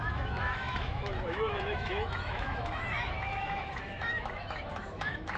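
Several voices talking and calling out over one another, with a steady low rumble underneath and a few sharp clicks near the end.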